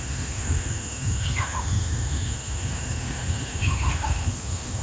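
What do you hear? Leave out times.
Rural outdoor ambience: a steady high-pitched insect drone, scattered short bird chirps, and a low rumble underneath.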